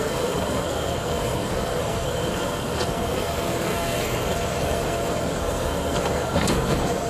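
JCB 3DX backhoe loader's diesel engine running steadily as the machine works, with one sharp metallic knock about six and a half seconds in.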